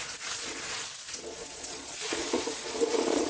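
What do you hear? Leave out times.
Omelette frying in sunflower oil in a non-stick frying pan, sizzling steadily, with a plastic spatula scraping and tapping on the pan as the omelette is turned over and pressed down.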